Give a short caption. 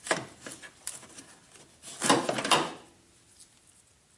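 Hands working plastic zip ties around an HID ballast and wiring harness: scattered clicks, taps and rubbing.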